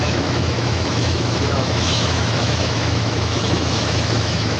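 Steady engine drone and road noise inside the cab of a moving truck, with wind rushing over the microphone.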